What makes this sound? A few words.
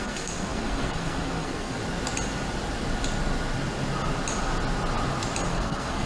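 computer mouse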